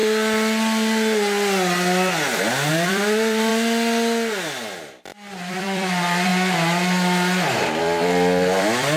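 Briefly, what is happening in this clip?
Gas chainsaw being run by a climber at the top of a tree trunk, its engine revved up to a held high pitch and dropped back over and over as it cuts, with three short breaks.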